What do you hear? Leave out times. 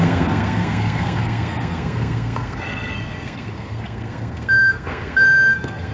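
1999 Chevrolet C/K 3500 service truck driving with its engine running.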